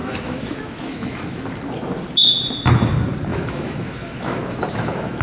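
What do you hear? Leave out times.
A basketball bouncing on a hardwood gym floor, with irregular sharp bounces and short high squeaks of sneakers as players run, echoing in a large gym.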